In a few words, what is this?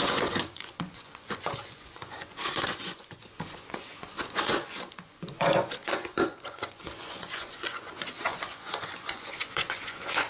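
cardboard box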